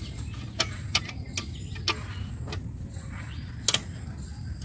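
About eight sharp clicks at uneven intervals, two of them close together a little before the end, over a steady low rumble.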